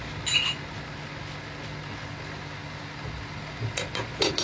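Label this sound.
sand mould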